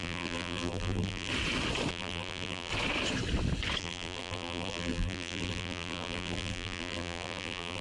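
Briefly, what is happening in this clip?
Wind buffeting the microphone over the tyres of a Canyon Torque mountain bike rolling fast down a dirt singletrack. Short knocks and rattles from the bike hitting bumps and roots come now and then.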